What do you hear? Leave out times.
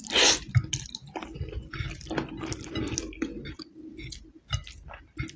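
Wet mouth sounds of a person eating rice and chili sauce by hand: chewing and lip smacks, with sticky squishes as fingers gather sauced rice from the plate. Many short sharp clicks are scattered throughout.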